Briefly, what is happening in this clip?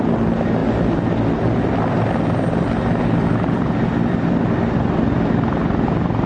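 Helicopters flying low and hovering: a loud, steady noise of rotors and turbine engines with a constant low hum.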